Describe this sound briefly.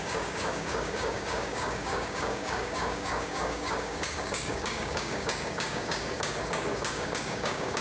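Mechanical power hammer forging a red-hot steel nipper blank held in tongs.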